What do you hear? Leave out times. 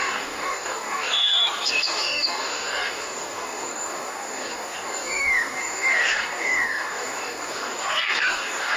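Bird calls and chirps over a steady outdoor background, with short runs of quick falling whistled notes.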